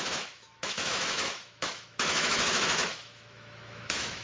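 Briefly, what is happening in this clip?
Bursts of automatic gunfire.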